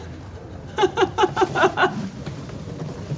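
A woman crying: a wavering wail, then a quick run of about seven sobs.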